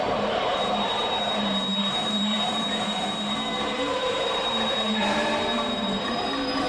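Prepared electric guitars played through effects and amplifiers as a dense, steady noise drone, with a thin high steady tone above and low pitched drones shifting underneath.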